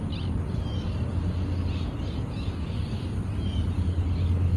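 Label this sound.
birds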